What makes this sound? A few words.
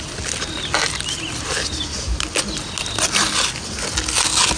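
food packaging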